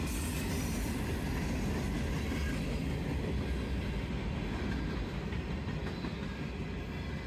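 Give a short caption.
Freight train cars rolling past at close range.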